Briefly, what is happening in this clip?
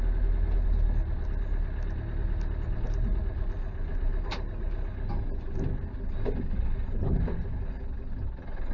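Land Rover Defender engine running as the vehicle crawls along a rough, rutted lane.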